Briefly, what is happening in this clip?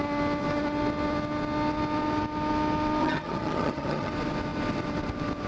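Motorcycle engine pulling under acceleration, its pitch climbing steadily.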